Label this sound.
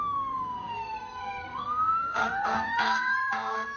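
fire engine siren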